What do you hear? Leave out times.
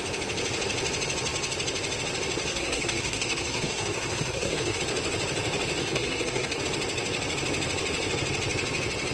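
Helicopter running steadily.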